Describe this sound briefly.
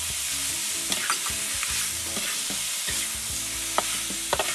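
Metal spatula scraping and clinking in a steel wok as garlic fries.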